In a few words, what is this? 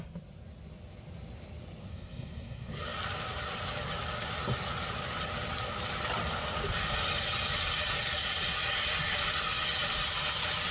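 frying food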